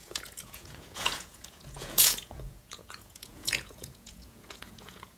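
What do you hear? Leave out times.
Close-miked eating and drinking sounds: chewing, with sips of juice through a straw from a small carton.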